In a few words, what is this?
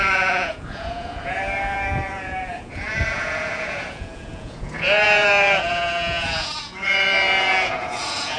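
sheep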